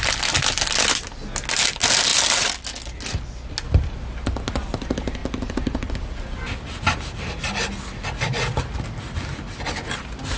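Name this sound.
bread crust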